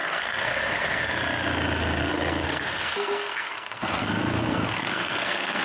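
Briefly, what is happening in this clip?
Corded reciprocating saw cutting through 2x4 framing lumber.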